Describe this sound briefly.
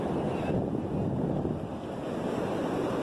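Ocean surf washing up the beach in a steady rush, with wind on the microphone.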